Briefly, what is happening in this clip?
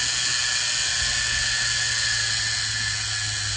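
Revox B710 cassette deck fast-winding a cassette at high speed.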